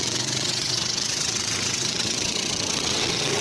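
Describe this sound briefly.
Go-kart engines running as karts lap the track.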